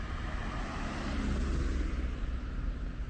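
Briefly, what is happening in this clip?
Street traffic ambience: a steady low rumble.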